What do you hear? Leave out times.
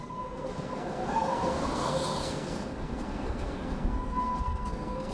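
Electric tram going past, its wheels rumbling on the rails.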